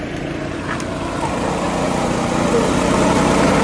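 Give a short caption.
Small go-kart engines running as karts drive past.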